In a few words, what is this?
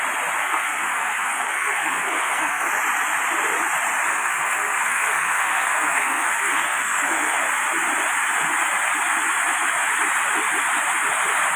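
stream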